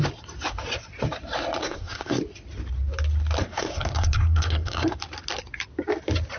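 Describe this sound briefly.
Rustling and crinkling of paper and clear plastic packaging being handled, in two spells of quick crackles and small clicks with a near-silent pause between.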